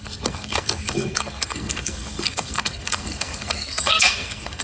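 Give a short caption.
Golden snub-nosed monkey chewing food up close.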